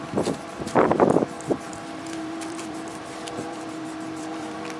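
Newspaper masking taped over a car's tailgate rustling and crinkling in short bursts as it is pressed down by hand, loudest about a second in, over a steady low hum.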